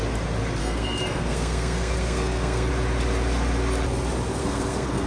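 An engine running steadily: a loud, deep rumble with a steady hum above it.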